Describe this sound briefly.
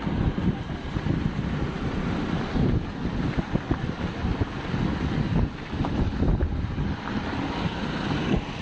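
Wind buffeting the microphone: an uneven, gusty low rumble with hiss above it.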